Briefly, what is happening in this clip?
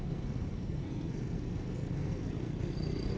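Close street traffic: the engines of a diesel coach bus, auto rickshaws and cars running together as a steady low rumble.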